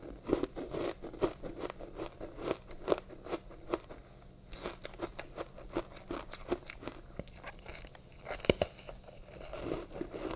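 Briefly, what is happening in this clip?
Close-miked biting and chewing of soft, powdery matcha-coated ice: continuous crunching and fine crackling.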